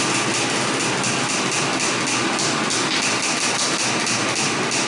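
Kitchen clean-up work: a rapid, even run of light clicking strokes, about five a second.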